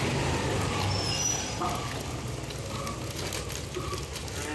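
A motor vehicle's engine running on the road and fading steadily as it moves away, with a single click about two seconds in.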